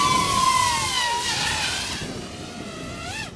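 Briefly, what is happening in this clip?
Eachine Wizard X220S FPV racing quadcopter flying fast overhead, its brushless motors and propellers whining, the pitch rising and falling as the throttle changes.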